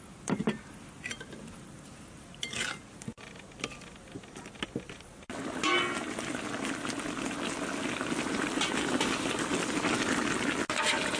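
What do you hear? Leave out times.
A few light clicks of a spoon in a ceramic bowl.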